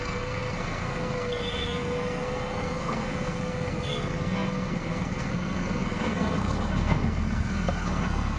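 Diesel engine of a tractor-mounted backhoe loader running steadily as the tractor drives along. Its low rumble grows a little stronger about six and a half seconds in.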